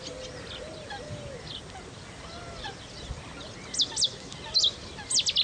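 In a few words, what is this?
bird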